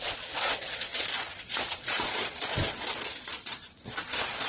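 Clear plastic protective film on a diamond painting canvas crinkling and rustling in short, irregular crackles as it is lifted and smoothed back down over the glue.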